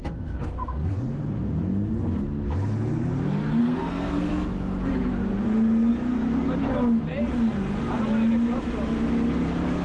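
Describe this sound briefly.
LS V8 engine of a BMW E30 drift car, heard from inside the car on a drift run.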